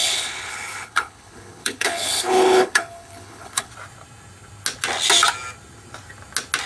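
Sharp clicks from the push button, slide switches and relays of a Minx Microdrives model railway point controller. Between them the small point actuator runs briefly three times, each run under a second, as the point is recalibrated over its throw range.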